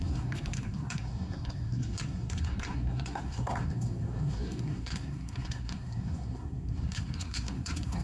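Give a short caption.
Dog chewing dry kibble from a bowl: irregular crisp crunches and clicks.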